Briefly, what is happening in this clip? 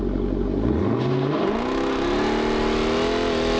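Jeep Grand Cherokee SRT's 6.4-litre Hemi V8 through a Corsa cat-back exhaust, running low and steady.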